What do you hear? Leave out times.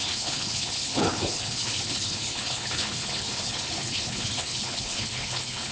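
Steady hissing noise.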